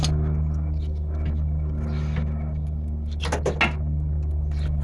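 Steady low machine hum under a few sharp metallic clicks and clinks, loudest in a quick cluster about three and a half seconds in, as a brake caliper guide pin is worked loose by hand with an Allen key.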